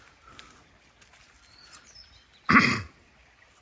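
A single short, loud, breathy burst, a sneeze- or cough-like exhale, about three-quarters of the way in. Faint bird chirps around it.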